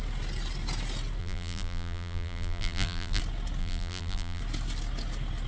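Semi-truck's diesel engine idling, a steady low rumble heard inside the cab, with a single thump about two and a half seconds in and a few light knocks.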